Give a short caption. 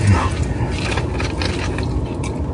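Chewing and eating sounds close to the microphone, with small clicks and crackles of food being picked from a paper tray.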